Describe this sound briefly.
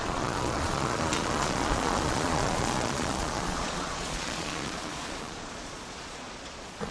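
Steady rain falling, with scattered drips ticking on surfaces.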